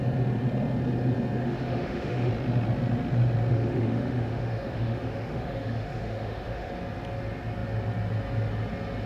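Hellenic Railways class 120 electric locomotive humming and whirring steadily, its cooling fans and electrical equipment running, with a low hum and a higher steady whine over an even rush of noise.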